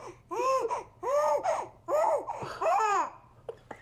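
Infant babbling: a run of about five high, drawn-out calls, each rising and then falling in pitch.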